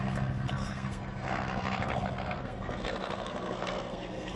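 Car engine idling with a steady low hum, heard from inside the car with the window down, with a few light clicks over it.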